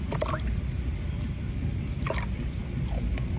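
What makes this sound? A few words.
pouring liquid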